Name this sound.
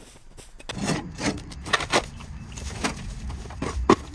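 scraping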